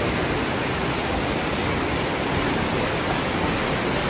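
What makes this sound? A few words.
stream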